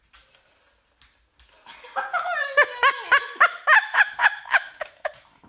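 A few faint clicks as a rotary phone's dial is turned, then, about one and a half seconds in, a burst of laughter: quick pulsed ha-ha-ha sounds lasting about three seconds.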